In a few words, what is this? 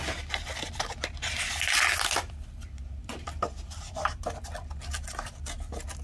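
plastic wrapper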